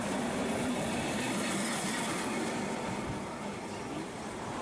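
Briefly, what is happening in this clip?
Lisbon Remodelado tram, a vintage wooden-bodied car on a modern truck, passing close by with its steel wheels running on the rails.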